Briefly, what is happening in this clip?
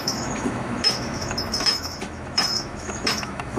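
A small bell jingling in about a dozen short, uneven jingles as a kitten bats and tugs at a hanging ornament.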